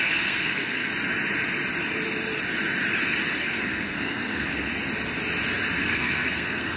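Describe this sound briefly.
StarFlyer Airbus A320's twin jet engines at takeoff power during the takeoff roll.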